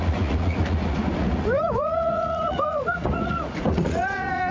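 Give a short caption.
Log flume boat ride with a steady rush of wind and water on the microphone.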